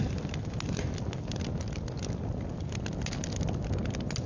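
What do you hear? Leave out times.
Fire crackling.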